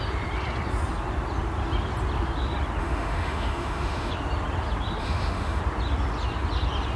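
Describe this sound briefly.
Outdoor ambience: a steady low hum with small birds chirping faintly and repeatedly.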